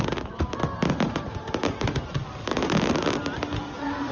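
Fireworks display: aerial shells bursting and crackling, with many bangs in quick succession and a crowd's voices underneath.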